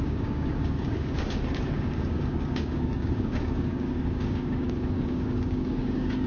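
Bus engine and road noise heard from inside while driving: a steady low rumble with a steady whine and occasional rattles. The sound cuts off abruptly near the end.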